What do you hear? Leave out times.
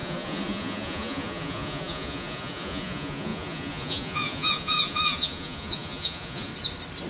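Wild birds chirping: scattered short high calls.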